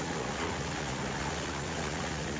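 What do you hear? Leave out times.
Small motorboat's engine running steadily, a constant low hum over the wash of water and wind on the microphone.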